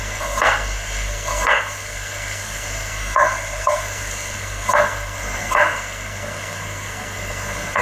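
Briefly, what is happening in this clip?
Knife chopping on a cutting board.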